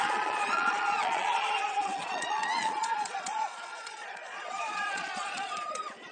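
Several men shouting and cheering over one another in celebration of a late winning goal. It is loudest for the first few seconds and eases a little after.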